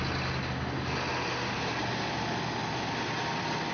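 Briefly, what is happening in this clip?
John Deere 7820's turbocharged six-cylinder diesel engine running steadily as the tractor moves about.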